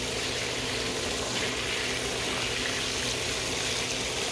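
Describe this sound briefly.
Well water gushing out of an opened irrigation pipe fitting and splashing onto the ground and over hands as built-up gunk and mineral deposits are rinsed out.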